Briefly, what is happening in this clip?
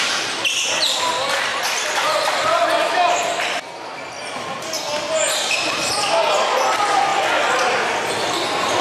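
A basketball bouncing on a hardwood gym court, with indistinct voices of players and onlookers in a large gym.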